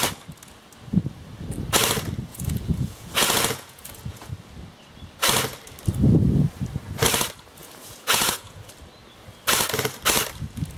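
Airsoft rifles firing short bursts, about eight clattering bursts a second or so apart, some closer together near the end.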